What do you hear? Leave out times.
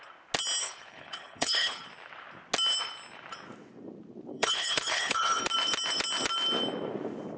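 .22 LR pistol fired over and over.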